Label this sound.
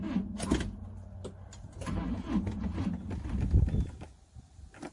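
car starter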